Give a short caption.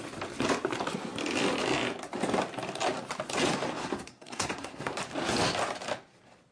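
Cardboard box being cut open with a pocket knife and its lid worked off.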